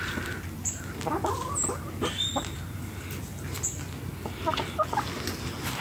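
Hens clucking faintly: a few short calls about a second in, then a quick cluster of clucks about four and a half seconds in.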